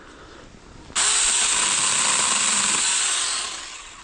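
Cordless Seesii mini chainsaw starting suddenly about a second in, running steadily for about two and a half seconds, then winding down.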